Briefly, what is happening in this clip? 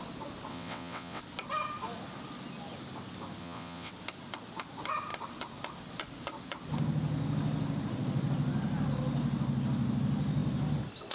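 Steel trowel scraping and tapping on wet mortar and stone in quick sharp clicks, with chickens clucking.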